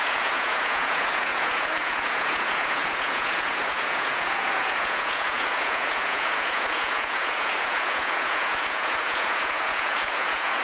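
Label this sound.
applause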